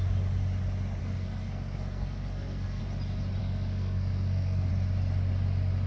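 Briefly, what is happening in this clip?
An engine running steadily.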